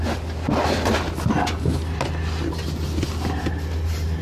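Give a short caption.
Handling and shuffling noises with scattered clicks and knocks, over a steady low hum.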